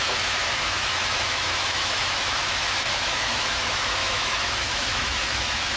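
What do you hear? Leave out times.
Steady sizzling of shrimp cooking in sauce in a frying pan, with a low hum underneath.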